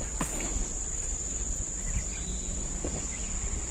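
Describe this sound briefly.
A steady high-pitched insect trill over a low background rumble.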